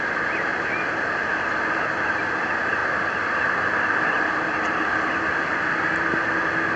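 Distant jet engines of a Boeing 787 airliner taxiing, a steady hiss with a faint low hum.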